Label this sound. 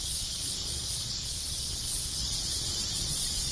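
insects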